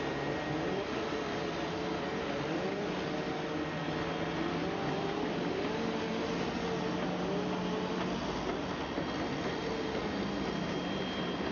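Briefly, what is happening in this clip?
Airbus A330 airliner's jet engines running at taxi power.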